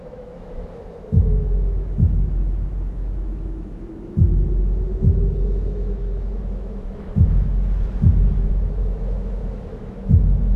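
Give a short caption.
Tense film score.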